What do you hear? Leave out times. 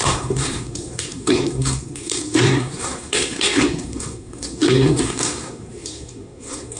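Hands kneading and squeezing thick slime mixed with sprinkles and glitter, making irregular squishing with sharp sticky clicks and pops.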